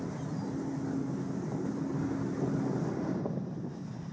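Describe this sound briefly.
Ferry's engine droning and its propeller wake churning, with wind blowing on the microphone.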